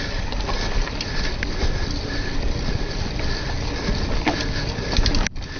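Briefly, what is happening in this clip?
A mountain bike riding a dirt singletrack: a steady rumble of tyres and wind buffeting the microphone.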